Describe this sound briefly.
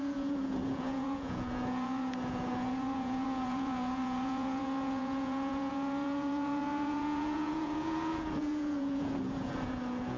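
Inside a Legends race car at racing speed: its four-cylinder Yamaha motorcycle engine running hard at high revs.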